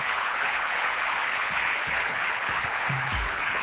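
Audience applauding steadily, with a low thump about three seconds in.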